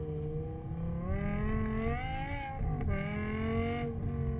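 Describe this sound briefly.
Car engine pulling away and accelerating.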